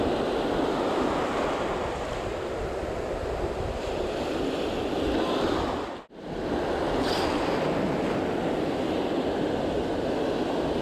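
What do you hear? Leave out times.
Ocean surf breaking and washing around the shallows close by, a steady loud rush with wind buffeting the microphone.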